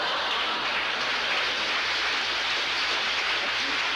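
Studio audience laughing and applauding at a joke, a steady, loud wall of clapping.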